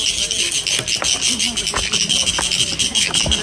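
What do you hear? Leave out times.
A steady, high-pitched chorus of insects, with scattered faint clicks.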